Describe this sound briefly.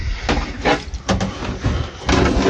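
Scattered light knocks, clicks and rustling: handling noise.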